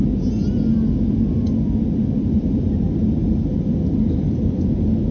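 Steady low cabin noise of a jet airliner climbing shortly after takeoff: engine and airflow noise heard from a window seat.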